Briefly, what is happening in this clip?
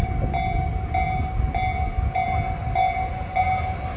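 A level-crossing warning bell dings in a steady, rapid rhythm while a Tobu 8000 series electric train approaches with a low rumble.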